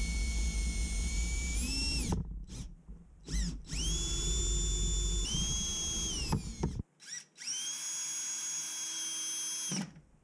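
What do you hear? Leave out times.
Cordless drill boring into a hard plastic cooler box.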